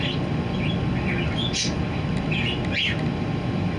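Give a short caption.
Small birds chirping: scattered short, high calls.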